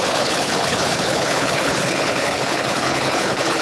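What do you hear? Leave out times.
Earthquake test rig holding a timber-framed, plasterboard-lined test house under load: a steady, dense, rapid rattling crackle with a low hum underneath.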